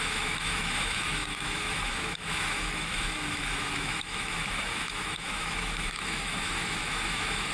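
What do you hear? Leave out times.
Sea-Doo RXT-X 260 RS personal watercraft running at speed over choppy water, its engine noise mixed with a loud steady rush of wind and spray.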